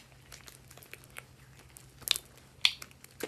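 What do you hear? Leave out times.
Thick glossy slime squeezed, kneaded and stretched by hand.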